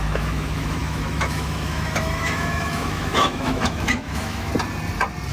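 Off-road vehicle's engine running at low revs while crawling over rock, with scattered knocks, clicks and short squeaks. The knocks are loudest about three seconds in.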